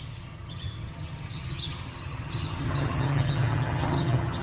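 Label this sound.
birds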